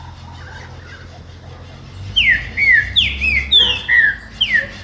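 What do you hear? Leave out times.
Green-winged saltator (trinca-ferro) singing.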